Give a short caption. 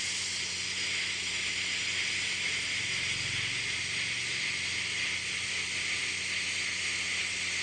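Tenya CUT 50 air plasma cutter cutting through 12 mm steel plate: a steady, loud, high hiss of the plasma arc and air jet, with a steady low hum beneath it.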